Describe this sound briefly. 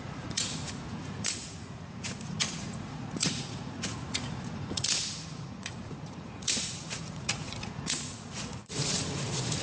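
Dry sticks snapping by hand and underfoot, about a dozen sharp cracks at irregular intervals over a quiet forest background.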